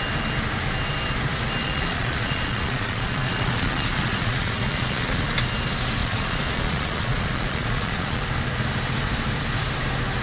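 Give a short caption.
Kenworth T350's Cummins ISC diesel engine droning steadily as the truck drives on a wet motorway, heard inside the cab, over a hiss of heavy rain and tyre spray.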